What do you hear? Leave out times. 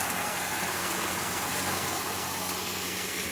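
Tractor-driven wheat thresher running steadily under load: the tractor's engine hums at a constant speed under the rushing of the threshing drum and fan blowing out straw and chaff.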